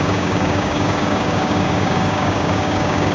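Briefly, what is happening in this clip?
Diesel engine of a Liebherr mobile crane running steadily under load while hoisting and swinging a Shinkansen car.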